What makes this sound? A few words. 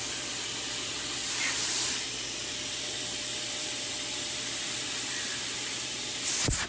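vacuum cleaner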